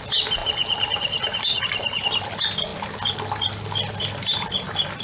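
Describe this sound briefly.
Several songbirds singing and calling over a steady rushing creek: quick trills and chirps.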